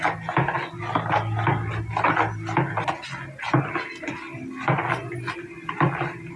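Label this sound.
stirring spoon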